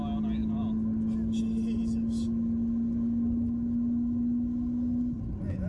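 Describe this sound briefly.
Toyota Corolla T Sport's 1.8-litre 2ZZ-GE four-cylinder, heard from inside the cabin, revving hard through the gears. The note climbs, drops sharply at each of three upshifts, and after the last one falls steadily as the car eases off. The run pulls the engine up into its VVTL-i high-lift cam range.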